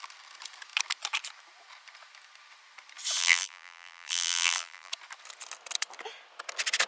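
Cordless drill running in two short bursts about half a second each, driving screws through a mounting bracket into the dashboard. Quick clicks come before and after the bursts.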